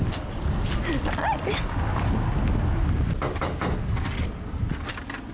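Several sharp clicks and knocks scattered over a low steady rumble as people get out of a parked car: car doors and handling of the camera, with a brief faint voice.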